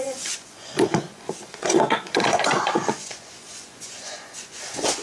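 Scattered soft knocks, clicks and rustles of someone moving about close to the microphone. There is a brief vocal sound at the very start.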